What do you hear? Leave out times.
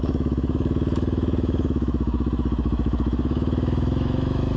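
Yamaha Raptor 700R quad's single-cylinder four-stroke engine running through a full CT Racing aftermarket exhaust while the quad is ridden. The engine note stays steady, with only small changes in pitch.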